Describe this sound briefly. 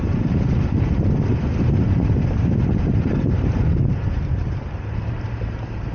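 Toyota Tacoma pickup's engine running low and steady as it crawls along a leaf-strewn dirt trail.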